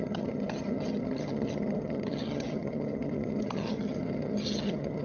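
A metal utensil scraping and clicking against a camping pot as rice is stirred, a short scrape every half second or so, over a steady low rumble.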